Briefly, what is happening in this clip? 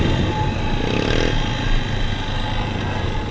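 Four-wheeler (ATV) engine running steadily as it rides a rough dirt trail, with about three brief knocks over the bumps.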